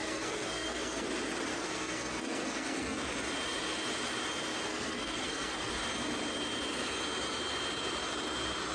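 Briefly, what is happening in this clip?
Robot vacuums running on a concrete floor, a steady whir of suction fans and brushes with a faint high whine. A few sharp knocks.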